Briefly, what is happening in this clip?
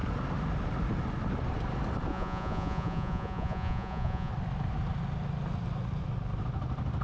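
Vehicle engine running steadily while under way, mixed with road and wind noise.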